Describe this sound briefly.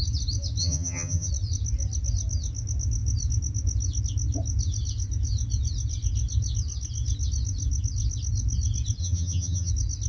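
Many small birds chirping in quick, dense calls, over a steady high insect trill.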